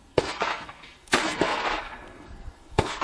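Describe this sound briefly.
Five shots from a .22 revolver, fired at uneven intervals, each a sharp crack with a short echo trailing off after it.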